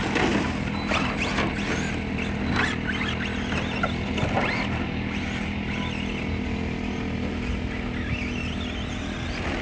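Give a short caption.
Radio-controlled cars running on a track: a high motor whine that rises and falls as they speed up and slow down, with scattered knocks and scuffs from the tyres and chassis.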